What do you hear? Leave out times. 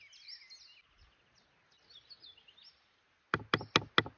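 Soft handling and stirring noises from dough kneaded in a wooden bowl and mustard and mayonnaise stirred with a wooden spoon, with birds chirping in the background.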